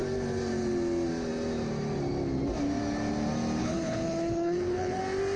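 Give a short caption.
Late Model stock car's V8 engine heard from inside the cockpit at race pace.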